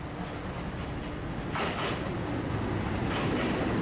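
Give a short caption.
JR Shikoku 2700-series diesel train moving through the station.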